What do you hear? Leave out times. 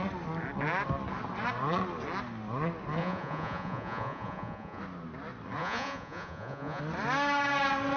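Two-stroke mountain snowmobile engines revving in repeated bursts, the pitch climbing and dropping with each throttle blip as a sled works through deep powder.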